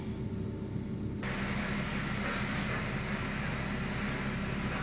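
Idling coach diesel engine heard inside the cabin: a steady low hum. A brighter hiss comes in abruptly about one and a half seconds in.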